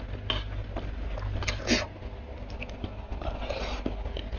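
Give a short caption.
Metal spoon clicking and scraping against a stone mortar bowl while scooping fried tofu in thin sauce, with close-up chewing of the tofu.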